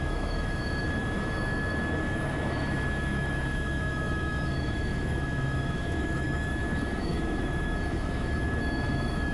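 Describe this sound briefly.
Airbus AS350 Ecureuil helicopter running steadily: an even turbine-and-rotor rumble with a constant high whine over it.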